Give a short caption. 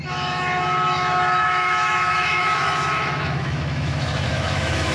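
Train horn sounding a chord over a low rumble.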